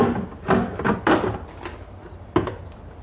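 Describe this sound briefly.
Bottles and jars being set into refrigerator door bins and onto shelves: clusters of short knocks and clinks, with a few quieter gaps between them.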